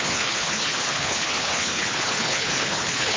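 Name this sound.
running water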